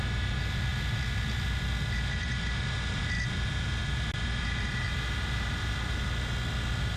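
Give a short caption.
Bench grinder running steadily, a steady hum with a high whine, as water-pump bolts are held to the wheel to clean their threads.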